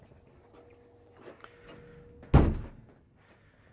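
A door shutting with a single thud about two and a half seconds in, over quiet room sound.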